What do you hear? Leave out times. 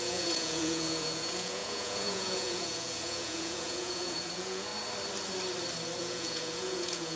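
Bissell bagless upright vacuum running on carpet, a steady high whine over the rush of air. Its motor pitch wavers up and down as it is pushed back and forth.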